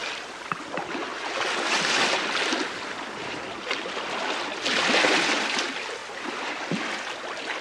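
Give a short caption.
Bow wave of the three-masted schooner STS Malcolm Miller under sail in light wind, heard from the lee quarter.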